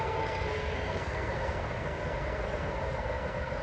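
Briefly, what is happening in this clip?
An SCT steel freight train passing close by, a steady rumble of wagons on the rails.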